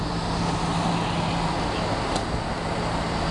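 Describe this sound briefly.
Vehicle engines running steadily over road traffic noise, with a constant low hum underneath.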